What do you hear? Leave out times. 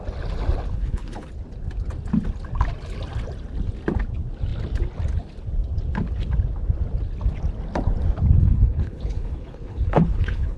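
Wind rumbling on the microphone and water lapping against a small boat at sea, with scattered faint clicks and knocks.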